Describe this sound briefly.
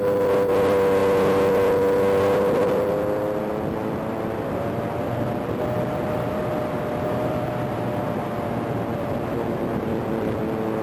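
Electric motor and five-blade propeller of an E-flite Spitfire Mk XIV 1.2m foam RC plane, heard from an onboard camera: a steady whine over wind rush, its pitch shifting with the throttle.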